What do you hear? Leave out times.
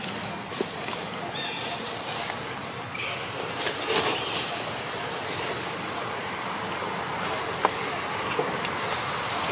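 Outdoor ambience in leaf litter: scattered rustles and small clicks of dry leaves as macaques pick through them.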